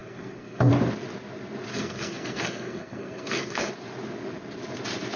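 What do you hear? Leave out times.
Kitchen knife cutting cabbage on a wooden chopping board: irregular single cuts and knocks of the blade on the board.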